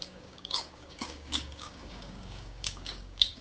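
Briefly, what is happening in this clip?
Close-miked eating sounds.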